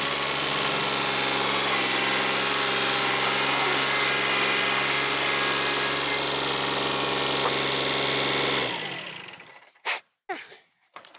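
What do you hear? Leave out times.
Kioti compact tractor's diesel engine running steadily at an even speed.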